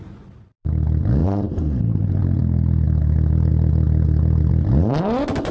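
Audi sedan's engine through its twin-tip exhaust, heard from close behind at road level: a quick rev blip, then a steady idle, then a hard rising rev near the end as the car accelerates away. Before it comes a second of fading road noise that cuts off abruptly.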